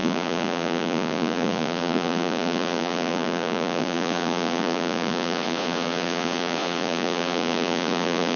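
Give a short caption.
Ocean surf breaking on a sandy beach: a steady, unbroken wash of waves.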